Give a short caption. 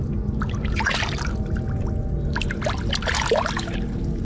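Shallow puddle water splashing and sloshing as a hand grabs at a carp and the fish thrashes: a run of irregular splashes.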